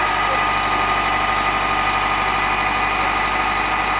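Dutch level-crossing warning bells ringing rapidly and without a break while the half-barriers lower, with a low steady hum underneath.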